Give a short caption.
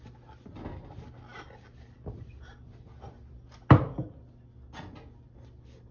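Cloth rubbing over glass cups and a stainless-steel sink as they are dried and wiped, with a few sharp knocks.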